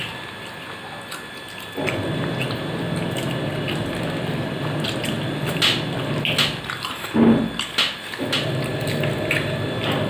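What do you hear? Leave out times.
Hand eating from a steel plate.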